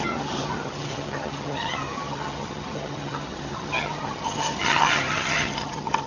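A cat meowing faintly several times, in short rising and falling calls.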